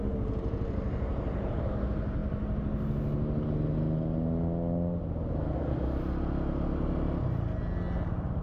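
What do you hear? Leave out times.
Benelli 150S single-cylinder four-stroke engine accelerating hard through the gears. Its pitch climbs in each gear and drops at each of several upshifts, over steady wind and road noise.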